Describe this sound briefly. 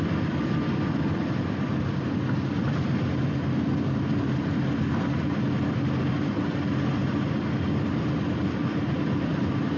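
Truck driving on a country road.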